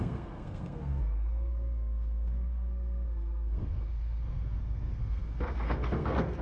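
Wheel loader engine running steadily with a steady whine above it. From about five and a half seconds in, silage pours out of the tipped bucket into the feeder hopper with a crackling rush.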